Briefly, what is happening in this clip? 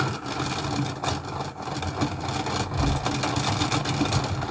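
Clockwork spring motor of a 1950s West German NBN tin wind-up juggling elephant toy running with a faint, steady whirr as it spins the propellers and drives celluloid balls up the wire spiral, with a few light ticks.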